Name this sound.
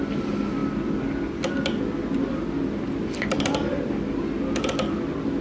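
computer mouse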